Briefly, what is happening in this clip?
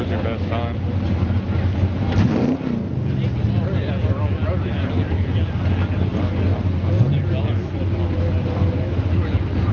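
Cars' engines idling at a drag strip starting line, a steady low hum.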